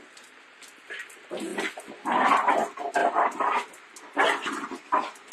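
Dogs barking and yapping as a Cane Corso and miniature pinschers scuffle: several short outbursts, the loudest about two to four seconds in.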